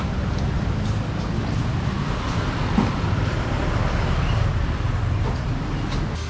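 Street traffic noise: a steady low rumble of vehicles on a busy road.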